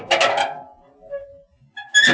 Sound effects > Other mechanisms, engines, machines
Metallic Squeeks
a series of metallic scrapes
squeak, metallic, scrape